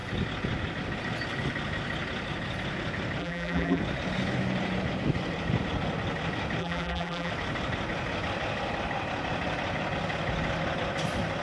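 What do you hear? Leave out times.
Semi truck's Caterpillar C15 six-cylinder diesel engine running steadily, with a few short sharp clicks.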